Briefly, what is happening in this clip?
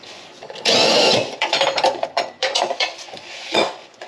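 Bolts being worked loose under a car: a hand ratchet clicking in quick, even strokes.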